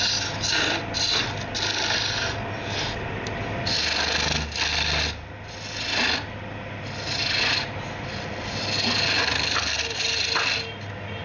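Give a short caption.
Turning chisel cutting a wooden table-leg spindle spinning on a wood lathe: a run of short scraping cuts, one after another with brief pauses, over the lathe's steady low motor hum.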